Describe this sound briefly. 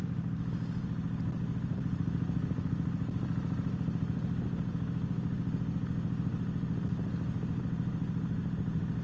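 Cruiser motorcycle's engine running at a steady cruising speed, a low even drone with no change in revs.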